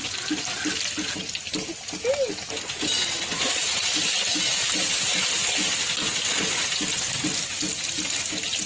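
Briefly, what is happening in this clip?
Eggs frying in hot oil with onions and chillies in a black karai, sizzling, with a metal spatula scraping and clicking against the pan as they are stirred.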